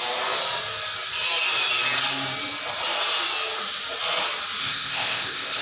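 Stick-welding arc crackling and hissing in several short bursts as a galvanized steel stair railing is welded.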